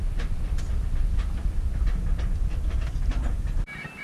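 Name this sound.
radio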